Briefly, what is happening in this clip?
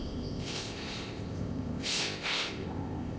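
Forceful breathing-exercise breaths, short hissing rushes of air in and out.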